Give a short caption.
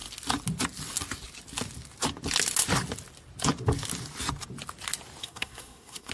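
Slime being played with: irregular crackles and pops as it is pressed and pulled apart.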